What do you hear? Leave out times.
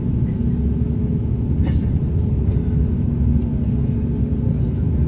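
Steady low rumble of an Airbus A340-300's four CFM56-5C4 turbofans and the rushing air, heard inside the cabin shortly after takeoff.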